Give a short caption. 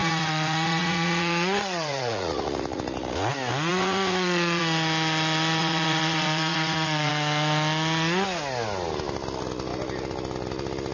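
Solo 6651 two-stroke chainsaw revving up to full throttle and cutting firewood logs on a sawbuck.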